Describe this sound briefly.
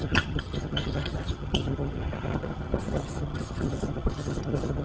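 Felt-tip marker squeaking and tapping on a whiteboard as words are written by hand.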